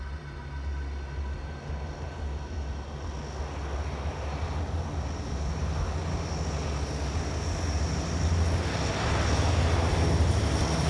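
Four Allison T56 turboprop engines of a NOAA Lockheed P-3 Orion running at high power as the aircraft flies low and close. The sound is a deep steady drone with a thin high whine, growing louder through the second half.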